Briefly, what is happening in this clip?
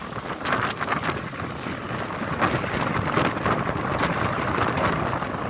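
Wind buffeting the microphone of a moving vehicle, over steady road and traffic noise. It is a rough, gusty rush that comes and goes in uneven puffs.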